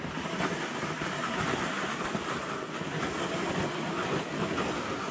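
Plastic jet sled being towed over a packed snow trail: a steady scraping hiss.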